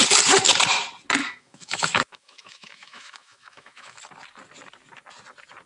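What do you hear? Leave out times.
Paper bid envelope being torn open.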